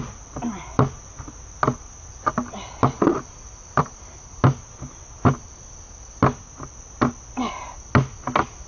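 A Glock 78 field knife's carbon steel blade stabbing repeatedly into the side of a plastic bucket. It lands as sharp knocks, about one or two a second, at an uneven pace.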